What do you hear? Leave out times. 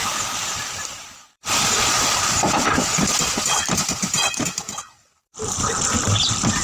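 Mutton curry sizzling in a metal kadai while a wooden spatula stirs it, with quick scraping clicks against the pan. The sound comes in several short stretches that cut off suddenly.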